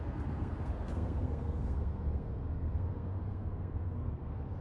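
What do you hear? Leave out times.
City street traffic.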